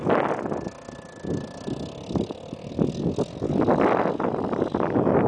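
Gusting wind buffeting the microphone in irregular bursts, over the engine of a Honda three-wheeler ATV running faintly in the distance.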